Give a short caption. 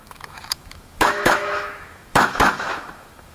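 Semi-automatic pistol firing about twenty shots, mostly in quick pairs.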